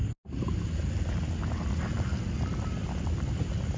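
Fish broth at a rolling boil in an open wok: a steady bubbling with many small pops. There is a brief dropout about half a second in, and a sharper pop or tap near the end.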